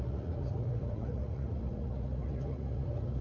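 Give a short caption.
Volvo B9TL double-decker bus's six-cylinder diesel with Voith automatic gearbox, heard from inside the upper deck as the bus drives along.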